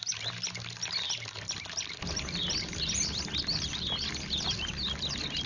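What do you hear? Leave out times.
Small songbirds chirping and trilling in quick, dense runs of high calls, including a rapid string of evenly repeated notes, over the steady rush of running water.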